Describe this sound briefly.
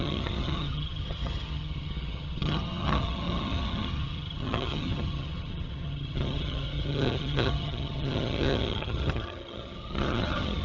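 Orange KTM enduro dirt bike's engine revving up and down hard as it climbs a rutted dirt trail, the pitch rising and falling with each throttle blip, with clatter from the bike over rough ground.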